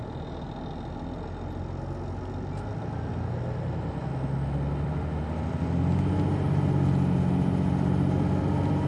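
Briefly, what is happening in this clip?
A Detroit Diesel Series 60 engine in an MCI D4000 coach, heard from the rear seats, running steadily.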